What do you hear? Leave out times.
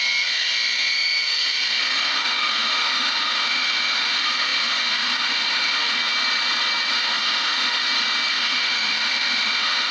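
Electric-guitar noise from a Squier Telecaster run through a handmade effects pedal into a Vox amp: a loud, steady, dense hiss with high whistling feedback-like tones on top.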